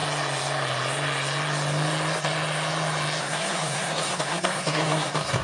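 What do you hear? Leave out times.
Old tractor's diesel engine running hard under full load while dragging a tractor-pulling sled.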